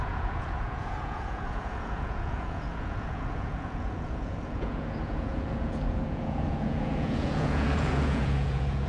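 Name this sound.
road traffic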